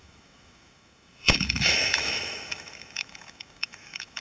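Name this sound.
explosion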